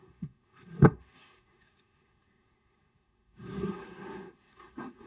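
Wooden sliding lid of a Japanese-style toolbox being worked open: a sharp wooden knock about half a second in, then the lid sliding along its grooves, wood rubbing on wood for about a second, followed by a few lighter knocks.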